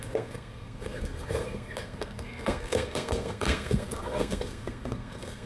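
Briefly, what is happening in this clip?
A blade cutting and scraping through a cardboard box, with scattered sharp clicks, scratches and knocks as the box is handled.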